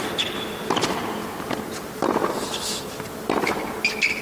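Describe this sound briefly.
Tennis rally on a hard court.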